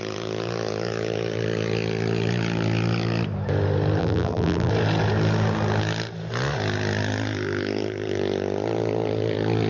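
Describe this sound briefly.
Off-road racing motorcycles accelerating away one after another, each engine revving up and shifting, so the pitch rises and drops again and again. The sound breaks off abruptly several times as one bike's pass gives way to the next.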